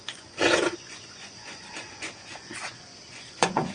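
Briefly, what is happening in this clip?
Eating by hand from a steel plate of rice and dal.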